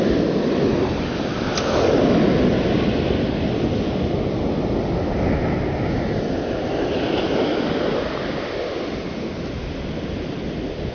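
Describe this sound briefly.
Ocean surf breaking and washing up a sandy beach, swelling and easing, with wind rumbling on the microphone.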